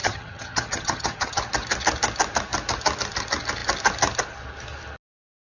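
Barbed felting needle stabbing quickly and repeatedly through wool into a foam felting mat, a fast even ticking about five stabs a second as the wool is felted into shape. The stabbing cuts off suddenly about five seconds in.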